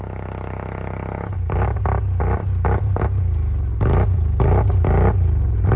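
A quad bike's engine running steadily, then revved in rapid repeated surges, about three a second, as the ATV pushes through deep snow.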